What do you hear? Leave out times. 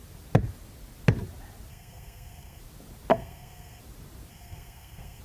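Hatchet chopping firewood: four sharp knocks of the blade striking wood.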